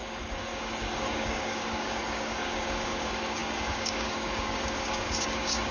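Steady low machine hum, like a fan running in the room, with a few faint clicks of a small metal part being handled about four seconds in and near the end.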